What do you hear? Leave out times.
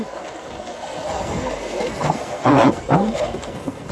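Wind and water lapping against jetty rocks.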